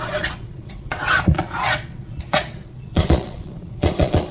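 Metal spoon scraping and pressing crumbly semolina dough into a metal baking pan: short rubbing strokes, then a run of sharp taps of the spoon on the pan, several in quick pairs and threes in the second half.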